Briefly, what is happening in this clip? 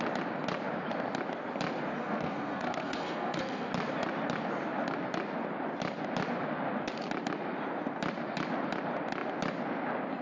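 Fireworks display going off continuously.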